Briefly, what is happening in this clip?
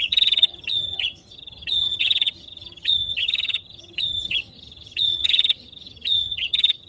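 Female prenjak, a small prinia-type songbird, calling busily.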